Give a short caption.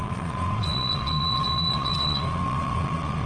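Control-panel beeps of a COSORI air fryer oven as its timer-down button is tapped: about seven short, high-pitched beeps at uneven intervals.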